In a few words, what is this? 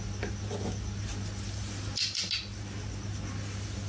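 clay pots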